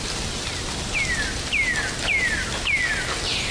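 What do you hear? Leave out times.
A faint bird calling over near silence.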